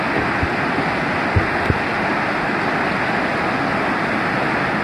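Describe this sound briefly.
Steady rush of whitewater from a river rapid, heard from a kayak close to the wave.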